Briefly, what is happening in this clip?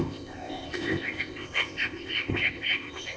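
Young Brahma chickens peeping.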